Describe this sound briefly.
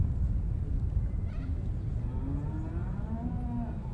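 Beef cattle mooing: two calls that rise and fall in pitch.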